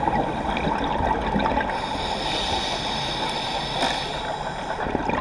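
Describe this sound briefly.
Underwater sound on a scuba dive.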